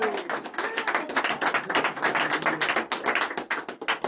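A small group clapping their hands in quick, uneven applause, just as the chorus's last held sung note falls away.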